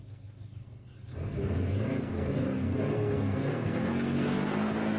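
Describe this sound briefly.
Subaru Impreza WRX STI's turbocharged flat-four engine heard from inside the cabin.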